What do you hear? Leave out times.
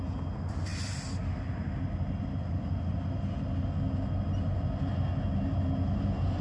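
Canadian Pacific EMD SD60 diesel-electric locomotives approaching and passing, their engines running with a steady low rumble that grows louder as the lead unit draws near.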